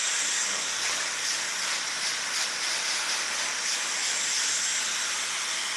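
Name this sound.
hair dryer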